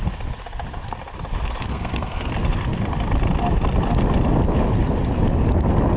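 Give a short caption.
MXR DS 29er aluminium mountain bike rolling over rough grass and a sandy dirt road, heard from a handlebar-mounted camera: an uneven rumble and rattle from the tyres and frame, with a few sharp clicks.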